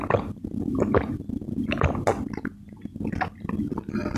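Close-miked gulping of a cold drink from a metal mug: a few loud swallows about a second apart in the first half, then softer mouth sounds.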